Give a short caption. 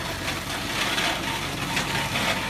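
Tractor engine running steadily while a tractor-mounted branch shredder crunches and cracks pruned orchard branches.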